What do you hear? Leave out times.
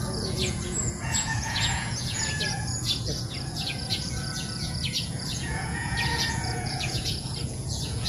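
Morning chorus of several birds chirping and calling, many quick high chirps with some longer, lower calls in between, over a steady high whine.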